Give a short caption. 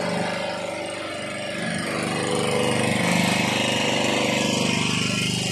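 Boat engine running steadily.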